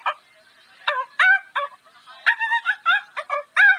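A man imitating poultry with his voice: gobbling calls, short and quick with upward-bending pitch, in a brief group about a second in and a longer run after a pause.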